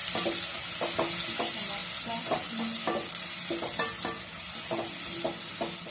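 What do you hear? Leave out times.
Sliced carrots and onions frying in oil in a metal pot.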